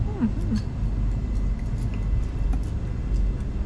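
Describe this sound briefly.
Steady low rumble of restaurant room noise.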